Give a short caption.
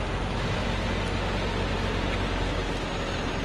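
Diesel engine of a Thaco Foland truck running steadily as the truck crawls along a rough dirt track under a heavy load of acacia logs.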